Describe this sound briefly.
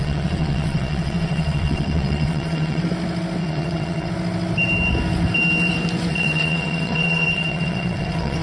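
Takeuchi TL8 compact track loader's diesel engine running steadily.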